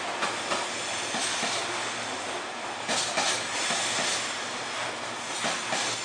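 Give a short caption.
Freight train of ballast wagons rolling past at steady speed: continuous wheel-and-rail rumble with many irregular clicks and knocks as the wheelsets cross rail joints.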